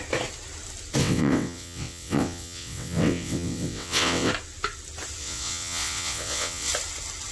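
Several sharp clinks and knocks of kitchen utensils, the loudest about a second in, then a faint steady sizzle from onion, tomato and ginger heating in a clay pot on a gas flame.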